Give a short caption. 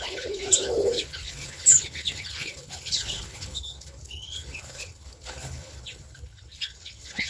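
Aviary birds feeding together: pigeons cooing low in short bouts, small finches and canaries chirping, and wings flapping as birds fly in and out.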